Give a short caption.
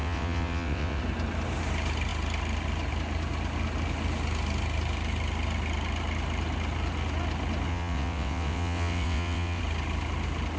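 Tractor engine running at a steady speed, driving a paddy threshing machine, with a constant low drone.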